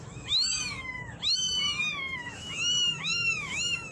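Kittens mewing non-stop: short, high-pitched mews that rise and fall, a few every second, with two or more voices often calling over each other.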